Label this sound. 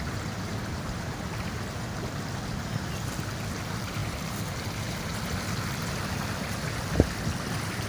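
stream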